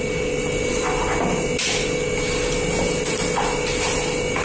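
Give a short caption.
Steady low electrical hum in the room, with a few short scrapes and taps of pen, paper and calculator on the table while working through calculations.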